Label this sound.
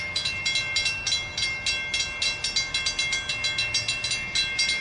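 train horn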